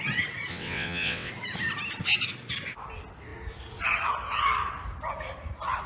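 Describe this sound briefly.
Distant yelling from a group of people outdoors, coming in several short, broken bursts.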